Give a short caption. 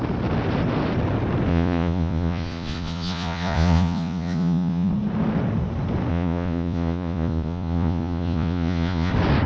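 Electric go-kart at speed, heard from a camera mounted on the kart: a loud continuous rush of wind and tyre noise, with a low hum from the electric motor that comes and goes.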